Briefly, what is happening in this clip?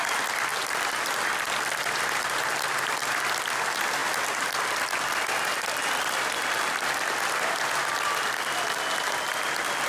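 Large stadium crowd applauding steadily, thousands of hands clapping at once in an unbroken wash of sound.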